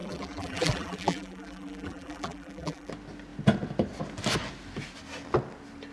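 A handful of knocks and clicks from hands handling the boat's deck fittings as the livewell lid is opened, the loudest right at the start, over a faint steady hum.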